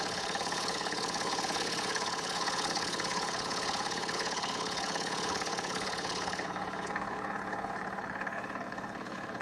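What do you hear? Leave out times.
Scroll saw running.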